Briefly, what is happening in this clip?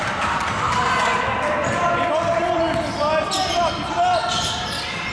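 Basketball game sounds in an echoing gym hall: the ball bouncing on the hardwood court, with voices calling out across the hall.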